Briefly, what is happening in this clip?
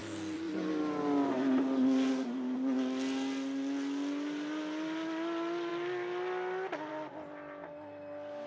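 Porsche 991 GT3 Cup's 4.0-litre flat-six racing engine passing and pulling away under acceleration. Its note dips as it goes by.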